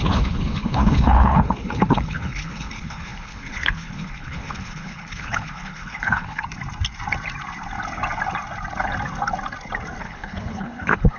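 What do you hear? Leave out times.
Underwater sound picked up through a dive camera's housing: scattered clicks and crackles.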